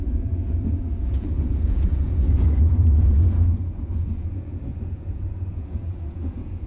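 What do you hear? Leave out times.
Tram-train running on rail track, heard from inside the cab: a steady low rumble of wheels on rails, with the traction motors' whine climbing in pitch as it picks up speed.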